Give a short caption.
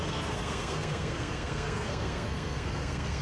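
Steady outdoor background of distant road traffic, a low rumble.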